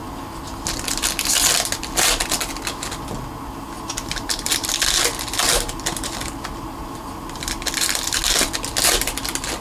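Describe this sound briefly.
Trading card pack wrappers being torn open and crinkled, one after another.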